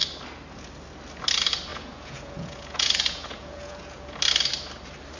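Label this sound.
ratchet wrench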